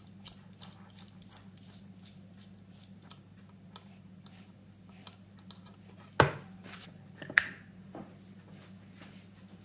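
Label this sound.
handling noise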